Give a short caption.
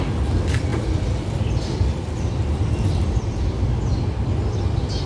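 Birds chirping now and then.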